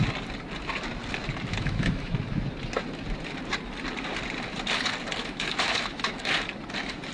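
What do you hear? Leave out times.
Woven plastic sack and plastic sheeting rustling and crinkling as they are handled, with crunching and scraping of broken debris being pulled out of a concrete tomb niche.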